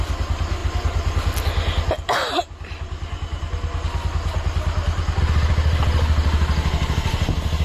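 Motorcycle engine idling with an even, low pulsing beat, growing louder about five seconds in.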